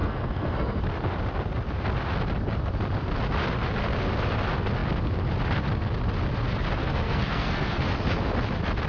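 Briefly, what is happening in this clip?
Steady wind rush buffeting the microphone of a scooter running at about 60 to 80 km/h, with the scooter's running noise underneath.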